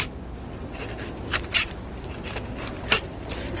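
Seven-inch dual-edge fillet knife cutting a snapper fillet away from the backbone and rib cage: several short, crisp scrapes and clicks as the blade passes over the bones.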